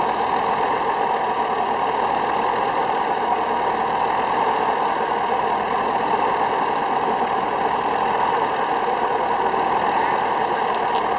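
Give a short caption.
Vintage grey Ferguson tractor's engine running steadily.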